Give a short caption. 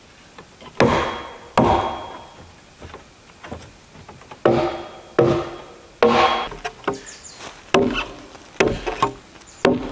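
Repeated hard blows of a tool on the log wall of a wooden cabin.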